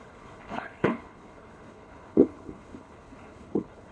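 Handling noises from a heavy statue bust being held and positioned over its base peg: a few short knocks and bumps, the loudest about a second in.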